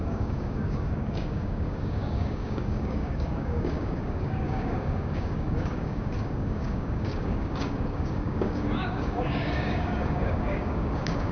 Kinshi, Sumida-ku, Tōkyō-to, Japonia - baseball practice
baseball practice (roland r-07)
Tōkyō-to, Japan